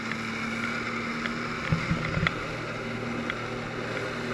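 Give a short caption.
Personal watercraft engine running at high revs to drive a Flyboard's water jets: a steady hum over rushing water, its pitch stepping up slightly a few times.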